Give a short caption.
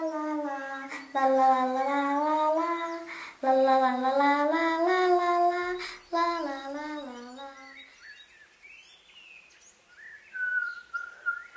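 A child's voice sings a tune in short phrases.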